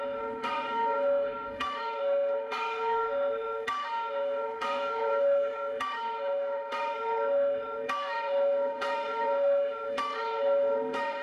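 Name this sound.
church bell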